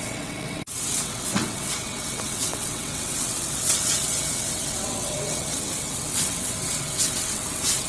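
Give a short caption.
Hand chisel and gouge scraping and paring a carved wooden chair leg in short strokes, over a steady hiss and hum.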